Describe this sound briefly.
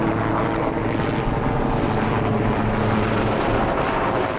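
Bell AH-1Z Viper attack helicopter flying past low, its twin turboshaft engines whining steadily over the beat of the four-blade main rotor.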